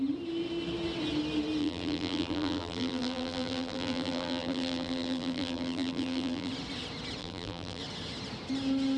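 A single voice chanting long held notes, each kept at one pitch for a second or several before stepping up or down to the next, over a dense chatter of birds in the trees.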